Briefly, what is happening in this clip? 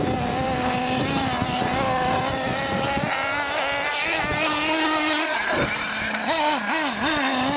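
Small nitro engine of a radio-controlled off-road truck, a high buzzing note that revs up and down over and over as the truck is driven on the dirt.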